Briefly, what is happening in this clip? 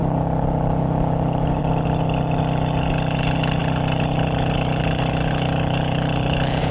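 Yamaha V-Star 650's air-cooled V-twin engine running at a steady cruising speed, its note holding an even pitch with no revving, heard from the rider's seat along with rushing noise at speed.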